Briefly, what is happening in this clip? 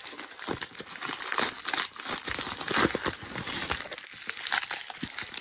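Plastic bubble mailer being pulled and torn open by hand: irregular crinkling and crackling of the plastic, with a few louder sharp snaps.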